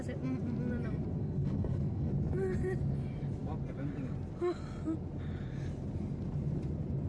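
Steady low rumble of a car driving, heard from inside the cabin, with people's voices over the first few seconds and one brief, sharp, loud sound about halfway through.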